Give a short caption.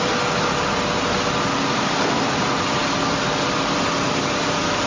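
Millet milling plant machinery running: a steady, loud mechanical din with a few steady hum tones.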